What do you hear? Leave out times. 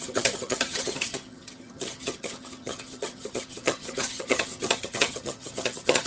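A potato is pushed in a hand guard across the blade of a handheld mandoline slicer, slicing it thin.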